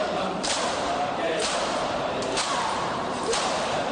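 A crowd of men performing matam, striking their chests in unison about once a second, each stroke a sharp slap in a reverberant hall. A group chants a noha throughout.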